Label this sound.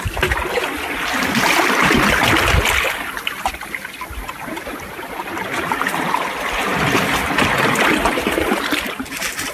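water waves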